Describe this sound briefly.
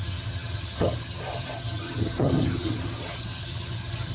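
Dishes and utensils clinking and knocking as they are handled, about a dozen separate clinks spread out with gaps between them.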